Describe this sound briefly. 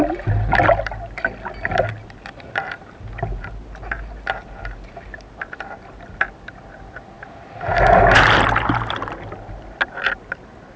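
Wave surge in very shallow water heard underwater: repeated low rumbling swells of turbulence with many sharp crackling clicks.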